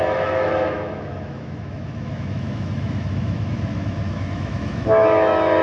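Approaching diesel freight locomotive sounding its multi-chime air horn for a grade crossing. The chord of several tones stops about a second in, leaving the low rumble of the oncoming train, then the horn starts again abruptly near the end, louder.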